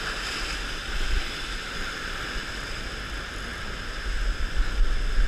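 Sea surf washing up over a weed-covered rock ledge, growing louder in the last second and a half as a swell surges across the rocks. Wind buffets the microphone with a low rumble throughout.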